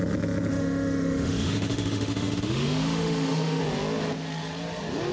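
Drag-race car engines launching off the line. The engine holds a steady high rev for about two seconds, then revs up as the cars leave, its pitch climbing and dropping back at each gear change as they run away down the track.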